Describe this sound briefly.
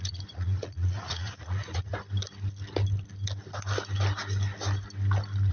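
Footsteps crunching on beach pebbles and sand, with many short irregular crunches.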